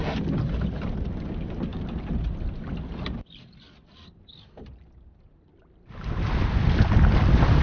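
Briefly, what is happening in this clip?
Water slapping and splashing against a Hobie 16 catamaran's hull, with knocks, as a person climbs aboard.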